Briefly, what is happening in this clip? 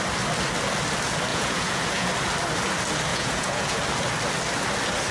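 Heavy cloudburst rain pouring down: a steady, even hiss with scattered faint drop ticks.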